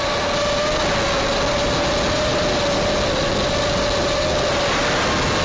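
Brushless motors and propellers of a 5-inch FPV racing quadcopter (Red Bottom 2205 2600 kV motors on Gemfan 5045 bullnose props) whining at a fairly steady pitch in flight, over a steady hiss of air. The pitch dips slightly near the end.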